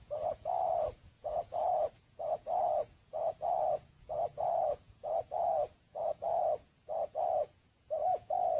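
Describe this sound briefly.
Spotted doves cooing.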